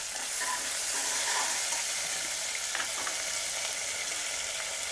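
Onions, green chillies and ginger-garlic paste sizzling steadily in hot oil in an aluminium pressure cooker. A metal spoon stirs them and knocks against the pan a few times.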